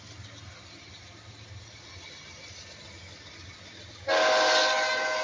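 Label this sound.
train horn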